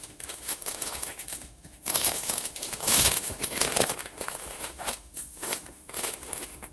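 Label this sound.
plastic packaging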